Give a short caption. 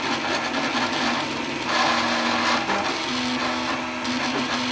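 3D printer's stepper motors whining as they move the print head and bed, in tones that keep changing pitch with each move, over the steady rush of its cooling fans.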